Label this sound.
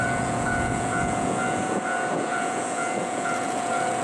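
diesel train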